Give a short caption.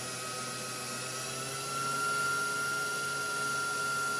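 KitchenAid stand mixer motor running at high speed, its wire whisk beating sponge cake batter in a steel bowl.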